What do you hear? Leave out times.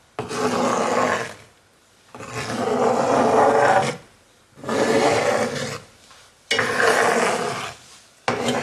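Spatula scraping and pushing soft scrambled eggs across a nonstick frying pan as they cook and sizzle.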